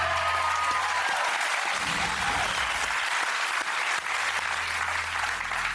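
Studio audience applauding loudly, with a few whoops and cheers in the first second or so.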